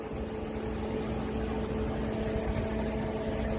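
Wind rumbling on the microphone, with a steady low mechanical hum underneath.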